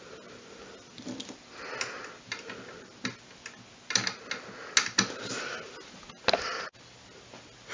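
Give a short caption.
Irregular metallic clicks and clinks from a Webster-Chicago 346 record changer's trip and pickup-arm lift mechanism as its parts are moved by hand.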